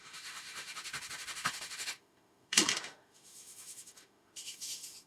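Pastel stick rubbing on construction paper in quick back-and-forth strokes, shading in brown, in two runs broken by a short, louder knock about two and a half seconds in.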